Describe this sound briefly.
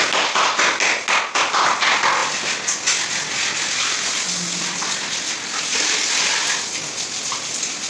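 Hand-held cloth rubbing white cement grout across ceramic floor tiles.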